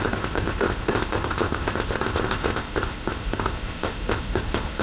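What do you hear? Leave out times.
Long polished fingernails scratching and tapping on a black leather-look hand-rest cushion.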